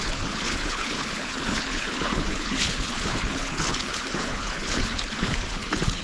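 Steady hiss and patter of rain mixed with the rush of a small creek running beside a country road.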